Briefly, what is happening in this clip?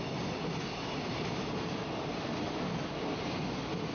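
Container freight train hauled by an electric locomotive passing close at speed.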